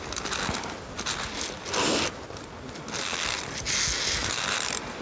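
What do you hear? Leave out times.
Irregular rustling and scraping bursts of handling noise.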